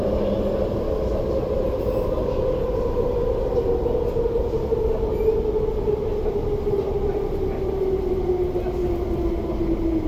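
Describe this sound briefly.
Electric metro train heard from inside the carriage as it slows down.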